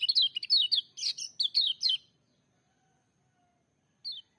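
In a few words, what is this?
white-eye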